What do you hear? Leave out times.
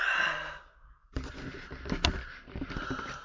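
A man sighing heavily close to the microphone.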